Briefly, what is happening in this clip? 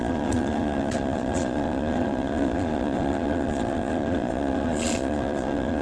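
Steady electrical hum made of several fixed tones.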